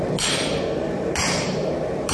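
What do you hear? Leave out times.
Sledgehammer blows on a handled top tool held on a glowing-hot Dane axe blank at the anvil.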